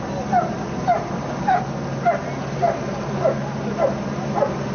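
A dog barking steadily and evenly, about one bark every 0.6 seconds, over a steady low hum.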